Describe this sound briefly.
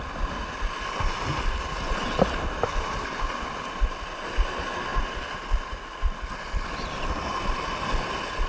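Penn Fierce 6000 spinning reel being worked against a hooked barramundi: a steady mechanical whir with repeated sharp clicks, over low wind rumble on the microphone.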